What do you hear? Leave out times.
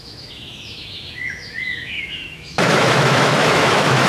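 A few faint bird chirps over near quiet.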